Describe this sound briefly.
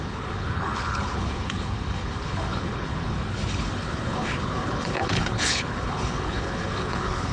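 Steady outdoor background rumble with a few sharp clicks or knocks.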